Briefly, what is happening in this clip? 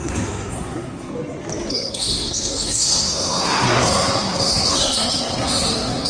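Basketball game sounds in an echoing sports hall: the ball bouncing on the court, players' shoes squeaking on the floor, and players' voices calling out.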